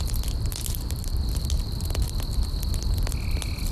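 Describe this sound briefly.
Burning logs crackling and popping in a campfire.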